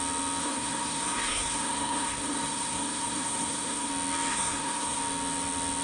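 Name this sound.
belt grinder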